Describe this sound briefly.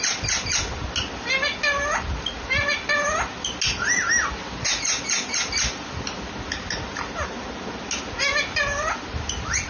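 Rose-ringed parakeet vocalizing in short bursts of quick, high notes, a string of bursts with short gaps between them.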